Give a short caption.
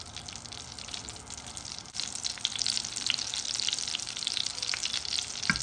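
Melted butter sizzling and crackling in a stainless steel saute pan as it foams, its water boiling off before the milk solids brown.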